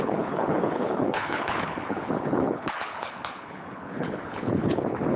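Scattered rifle gunfire in a forest firefight: several sharp cracks at irregular intervals, the loudest about three seconds in.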